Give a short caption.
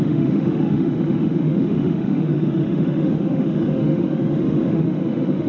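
Steady cabin roar of a jet airliner in its climb after takeoff, heard from a window seat over the wing: engine and airflow noise with a faint steady hum running through it.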